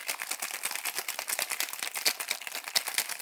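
Ice rattling rapidly against the walls of a metal cocktail shaker being shaken hard, a dense, steady clatter of small hits all through.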